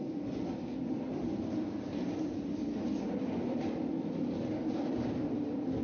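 A tall wooden wardrobe being pushed and slid across the floor, making a steady scraping rumble.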